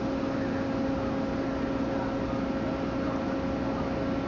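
Heavy lifting machinery's engine running steadily at a constant pitch, an even droning hum that does not change.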